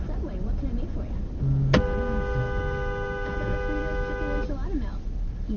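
Two-tone car horn held for almost three seconds, starting about one and a half seconds in, over steady road noise inside a moving car: a horn blast at a Jeep that has cut in.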